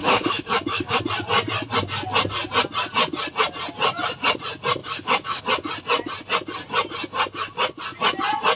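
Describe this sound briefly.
Fresh coconut flesh rubbed up and down on a flat metal hand grater standing in a stone mortar.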